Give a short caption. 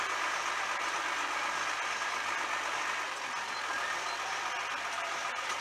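New Holland TVT 145 tractor's diesel engine running steadily while pulling a five-furrow plough, heard from beside the exhaust stack.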